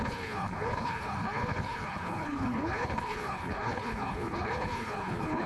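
A motorcycle engine revved over and over in quick throttle blips, its pitch rising and falling about every half second.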